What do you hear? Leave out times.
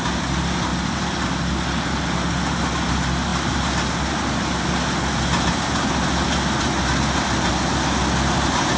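TAMCO S7000 combine harvester, its Isuzu 6HK1 six-cylinder diesel running steadily under load while it harvests corn, growing louder as the machine comes closer.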